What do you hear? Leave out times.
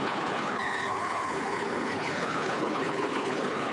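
Schwarzkopf Jet Star 3 steel roller coaster train running along its track: a steady, loud rumble of wheels on steel rails, with short high squeals now and then.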